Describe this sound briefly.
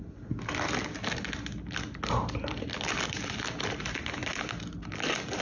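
Candy packaging handled and opened.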